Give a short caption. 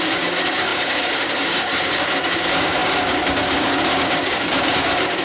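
Blendtec blender running at high speed, its motor whirring steadily and loudly as it grinds glow sticks to pieces in the jar.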